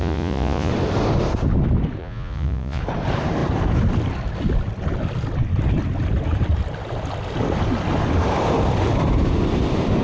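Small ocean waves breaking and washing up the beach, the surge swelling and easing every few seconds, with wind buffeting the microphone.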